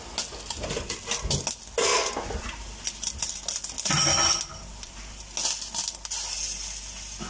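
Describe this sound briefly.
Scattered clatters and knocks of a metal cooking pot and kitchen utensils.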